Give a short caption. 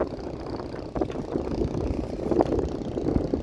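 Strong gusty wind buffeting the microphone, an uneven rumble with irregular knocks.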